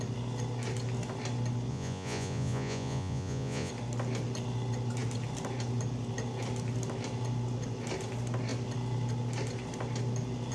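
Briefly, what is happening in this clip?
Old Atlas metal shaper: a steady electric hum with a few sharp metallic clinks as the work clamps are changed.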